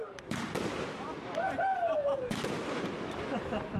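Aerial fireworks bursting with sharp bangs: two in quick succession about half a second in, and two more about two and a half seconds in.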